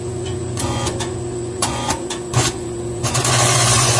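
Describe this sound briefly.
Arc welder striking and welding a log splitter's engine mount: a few sharp strikes and short buzzy tacks.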